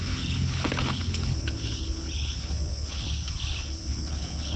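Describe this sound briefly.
Insects buzzing steadily in riverside trees.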